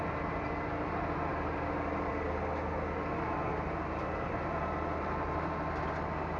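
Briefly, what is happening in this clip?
Zetor 12145 tractor's six-cylinder diesel engine running steadily while pulling a field drag, heard from inside the cab, with a few faint clicks over the drone.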